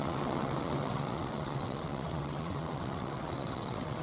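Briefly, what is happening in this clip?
Steady wash of sea surf under the low drone of a motorised outrigger boat's engine.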